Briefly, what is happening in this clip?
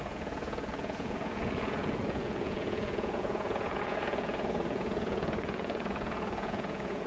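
Helicopter flying overhead.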